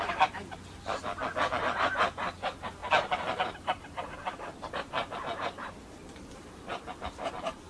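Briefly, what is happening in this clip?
Domestic geese honking. First several call over one another against background noise.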